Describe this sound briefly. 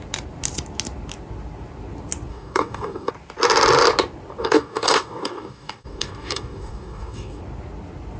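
Small plastic toy pieces handled between fingers: light clicks, taps and scratchy rubs in short bursts.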